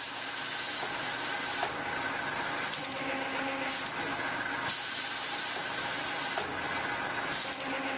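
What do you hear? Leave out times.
Paper tube recutter running and cutting paper tubes.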